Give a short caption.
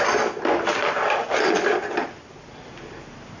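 Hard plastic weather-station parts and a cardboard box being handled and set down on a wooden table: irregular clatters, knocks and rustles in bursts.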